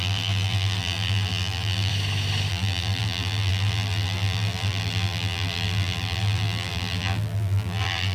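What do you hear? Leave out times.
Hot-air SMD rework station blowing, an airy hiss over a steady low electrical hum.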